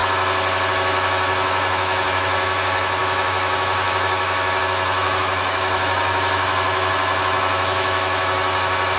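Bosch diesel injection pump test bench driving a Bosch H-series eight-cylinder inline injection pump, running at a steady speed with a loud, unchanging mechanical drone.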